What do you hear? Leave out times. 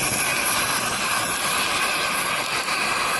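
Gas canister stove burner running hard under a stainless steel pot of water at a rolling boil.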